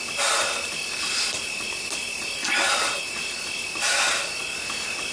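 A woman breathing hard during an ab exercise: four short hissing breaths spaced about a second or more apart. A faint steady high-pitched whine runs underneath.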